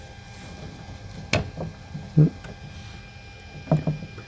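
RepRap 3D printer's print head and deck being moved by hand with the stepper motors switched off: a faint steady hum, with one sharp click about one and a half seconds in.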